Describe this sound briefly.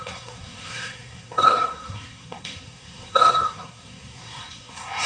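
Hospital bedside patient monitor beeping.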